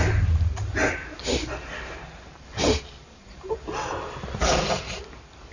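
A person crying: sniffling, sobbing breaths that come in irregular bursts, the sharpest about three seconds in.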